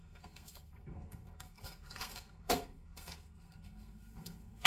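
Handling noise from bench equipment being moved by hand: scattered clicks and rustles, with a sharp knock about two and a half seconds in and a louder knock near the end, over a low steady hum.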